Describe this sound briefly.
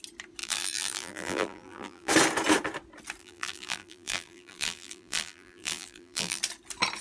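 Hammer blows breaking apart the plastic housings of TV deflection yokes to free their copper windings.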